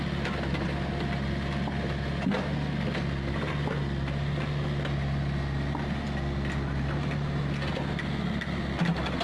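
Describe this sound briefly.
Komatsu PC45MR mini excavator's diesel engine running steadily under working load as it digs.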